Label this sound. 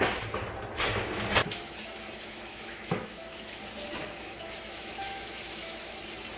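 kitchen faucet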